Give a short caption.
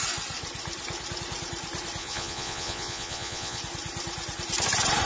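Scooter engine running with the CVT cover off.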